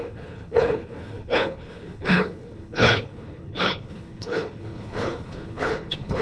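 A man breathing hard and fast through his open mouth, rapid gasping breaths about one every three quarters of a second, starting suddenly out of silence.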